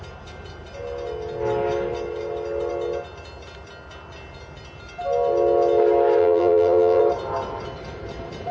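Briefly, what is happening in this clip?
Amtrak P42DC diesel locomotive approaching, its rumble growing, as it sounds its multi-note air horn in three long blasts.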